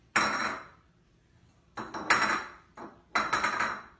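A white food bowl clattering on a tile floor as a cat lying against it tips it and lets it drop, about three clatters, each with a short ring.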